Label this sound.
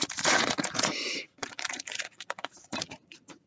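card pack wrapper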